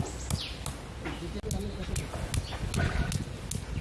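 Stone pestle knocking against a flat stone grinding slab, crushing garlic cloves and ginger. It strikes about ten times at roughly two to three blows a second, with a short pause about a second in.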